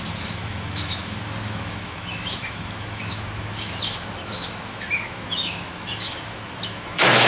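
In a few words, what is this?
rifle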